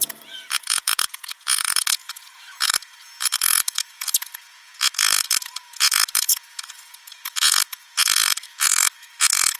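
Claw hammer driving nails into pine boards: several runs of quick, sharp taps with short pauses between them, sounding thin and clicky.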